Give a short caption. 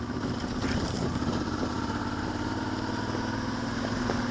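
Motorcycle engine running at steady revs while riding.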